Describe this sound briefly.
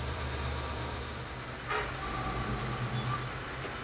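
Manual metal lathe running, with a steady low hum from its motor and drive and a steady high whine as the tool turns a steel part in a four-jaw chuck. The sound changes level a few times.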